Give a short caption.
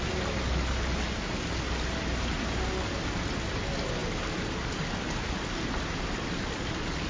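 Water splashing steadily from tiered stone garden fountains into their basins, with a low rumble that comes and goes.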